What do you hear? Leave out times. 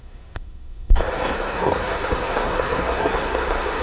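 Steady tape hiss and faint hum from a PXL 2000 camcorder's cassette soundtrack.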